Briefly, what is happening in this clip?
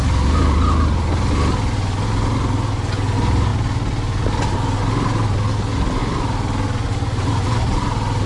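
Vehicle engine running under load as it is driven along a rough offroad track.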